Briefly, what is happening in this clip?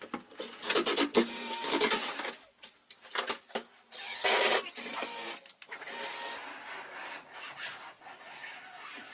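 Cordless drill-driver running in two short, loud bursts, driving screws into timber battens on the roof framing.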